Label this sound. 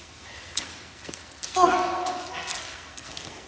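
speech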